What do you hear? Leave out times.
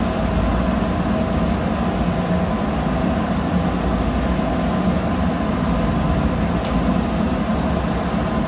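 Steady low mechanical hum, like a fan or air-conditioning unit running.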